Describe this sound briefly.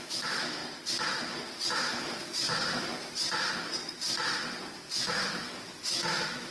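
Crossley OE1 single-cylinder horizontal oil engine running slowly.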